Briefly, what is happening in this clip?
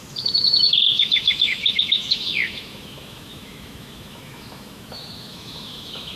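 Forest songbirds singing.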